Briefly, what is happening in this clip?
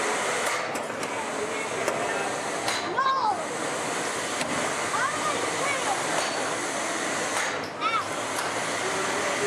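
Beetleweight combat robots running in the arena: a steady whir from the spinning weapon and drive motors, with a few sharp knocks as the robots hit each other or the arena.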